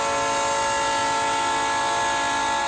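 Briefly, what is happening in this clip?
A diesel freight locomotive, an EMD 710ECO repower, running past close with heavy engine and wheel noise.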